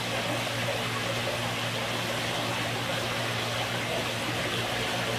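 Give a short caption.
Steady background hiss with a constant low hum underneath; no distinct sounds stand out.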